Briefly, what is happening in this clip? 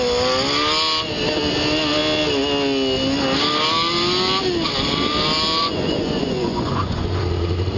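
Formula SAE race car's engine heard from on board, revving up and dropping back over and over as the car accelerates and brakes between the cones of an autocross course.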